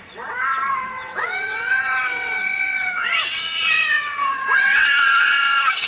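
Two cats caterwauling at each other in a standoff before a fight: long, overlapping yowls that waver up and down in pitch, turning harsher and louder about three seconds in and again near the end.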